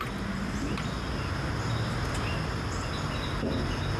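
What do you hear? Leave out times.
Steady high-pitched insect chorus.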